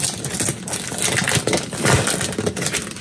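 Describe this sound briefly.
Packaging crinkling and tearing as a vellum planner dashboard is unwrapped by hand.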